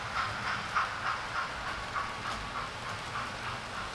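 Model railway trains running close by: a low hum with a regular clicking about three to four times a second.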